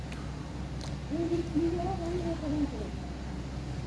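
A person's voice, wavering in pitch, from about a second in until near the end, over a steady low hum.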